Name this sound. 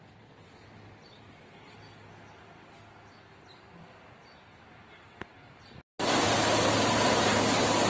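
mill machinery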